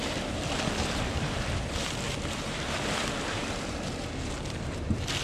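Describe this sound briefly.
New Holland T5 tractor running steadily as it drives, heavily mixed with wind buffeting the microphone.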